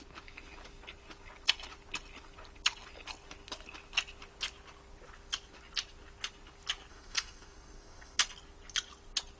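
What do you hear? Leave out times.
Close-up mouth sounds of a person eating fried chicken and noodles: chewing, with many sharp smacking clicks throughout.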